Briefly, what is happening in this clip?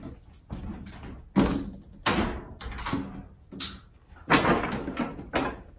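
A dozen or so irregular metal knocks and clunks as the Happijac slide-out mechanism's steel rack assembly is handled and carried out through a truck camper's entry door.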